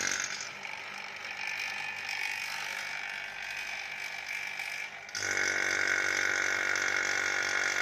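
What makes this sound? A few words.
vacuum pump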